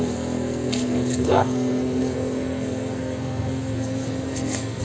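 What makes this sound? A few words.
engine, machete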